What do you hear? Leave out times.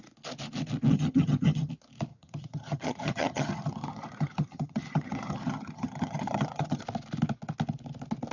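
Fingertips and a plastic diamond-painting pen rubbed and scraped across the faceted resin drills of a diamond painting, a dense crackly scratching with a few short pauses.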